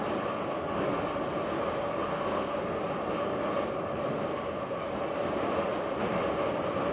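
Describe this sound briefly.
Tbilisi metro train running steadily between stations, heard from inside the carriage: a constant rumble of wheels on rail with a steady whine running through it.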